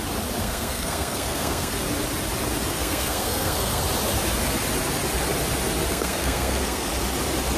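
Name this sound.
stream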